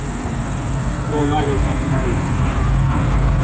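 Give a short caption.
Steady, high-pitched chorus of insects such as crickets in summer meadow grass, with a few faint voices and a low rumble underneath.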